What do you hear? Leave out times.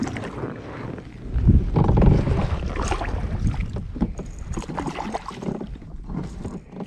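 A hooked striped bass splashing at the side of a kayak as it is landed, with irregular knocks and rustles of rod and net against the plastic hull. The loudest stretch.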